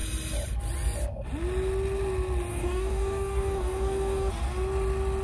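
Small electric motors of a Huina radio-controlled excavator whining as the boom and arm lower the bucket to the sand. A steady whine starts about one and a half seconds in, dips slightly in pitch a few times, and stops near the end.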